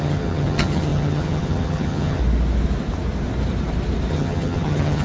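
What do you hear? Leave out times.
A steady low rumble of outdoor background noise.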